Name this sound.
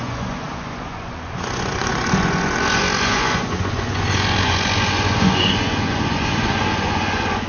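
vehicle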